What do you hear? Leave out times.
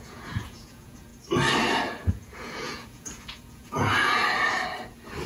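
Heavy exhalations from people working out with kettlebells.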